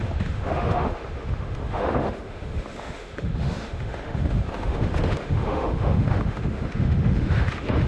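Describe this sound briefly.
Wind buffeting the microphone over the steady rumble of a mountain bike descending a dirt trail covered in dry leaves, with the tyres crunching through the leaves and the bike rattling and knocking over bumps.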